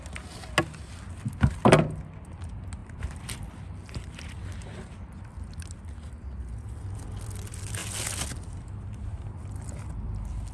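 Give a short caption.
Wet mud being patted and pressed by hand over foil-wrapped chicken, with soft squelches and small clicks.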